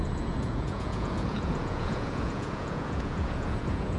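Wind on the microphone and breaking surf make a steady rushing noise, with faint rapid ticking from the spinning reel's drag as a big fish pulls line off it.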